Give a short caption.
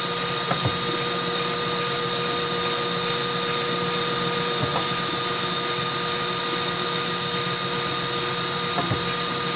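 Homemade 3D printer running mid-print.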